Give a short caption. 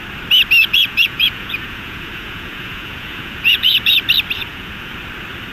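Osprey calls during a feeding at the nest.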